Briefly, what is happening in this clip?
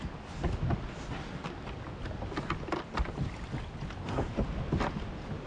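Largemouth bass splashing and thrashing at the water's surface beside a kayak in irregular bursts, over a low rumble of wind on the microphone.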